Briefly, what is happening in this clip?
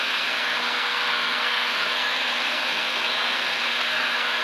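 Steady drone of a single-engine light airplane's engine and propeller in flight, heard from inside the cockpit: a constant hum under a thick rush of noise.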